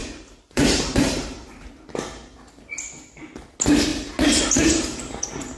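Boxing gloves landing lead straight punches on a hanging heavy bag: about seven sharp thuds in irregular ones and twos, each ringing on in the hall. A short squeak comes between the punches about halfway through.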